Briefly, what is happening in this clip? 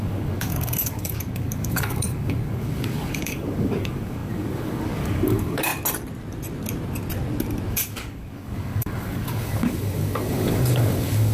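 Scattered clinks and clicks of kitchen things being handled: a glass clip-top jar with its wire clasp, and metal measuring cups used to measure out dry ingredients.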